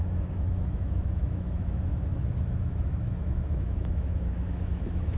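Moving coach bus heard from inside the cabin: a steady low drone of engine and road noise.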